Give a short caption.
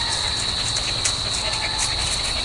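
Continuous high-pitched trilling of singing insects in the woods, one steady unbroken tone, with a few faint soft knocks scattered through it.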